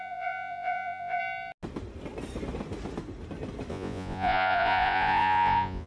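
Level-crossing warning bell dinging about twice a second, stopping about one and a half seconds in. Then a train rumbling along the track, growing louder, with a horn blast about four and a half seconds in that lasts over a second and rises slightly in pitch, before the sound cuts off suddenly.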